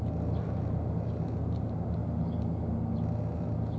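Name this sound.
engine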